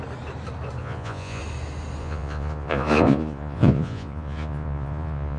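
A heavy lead-acid truck battery being lifted out of a metal battery box: a few clunks around three seconds in and one sharp knock just before four seconds, over a steady low hum.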